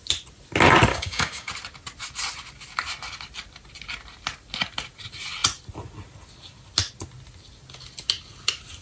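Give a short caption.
Paper handling as stickers are placed and pressed onto a planner insert: small clicks and taps with short rustles and scrapes of paper.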